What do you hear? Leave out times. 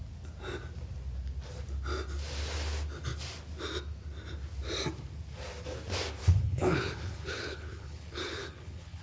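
A man's ragged gasping and breathing, with scattered sharp knocks and clicks, over a steady low hum.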